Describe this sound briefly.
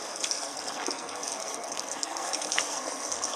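Seawater splashing and gushing against the side of a fishing boat, a steady wash with many small splashes.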